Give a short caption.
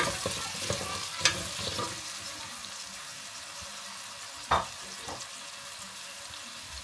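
Sliced onions sizzling as they fry in a stainless steel pot, with a wooden spoon knocking and scraping against the pot as they are stirred.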